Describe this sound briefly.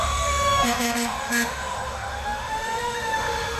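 Fire truck sirens wailing, their tones slowly falling in pitch, over the low rumble of the trucks' engines.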